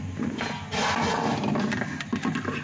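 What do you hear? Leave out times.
Small plastic toys, a Littlest Pet Shop pet carrier and toy bed, being handled and set down: irregular clicks, taps and light scrapes of plastic.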